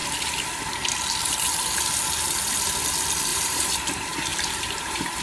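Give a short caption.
Bathroom sink tap running steadily into the basin, the water splashing as hands squeeze and rinse a makeup sponge under the stream.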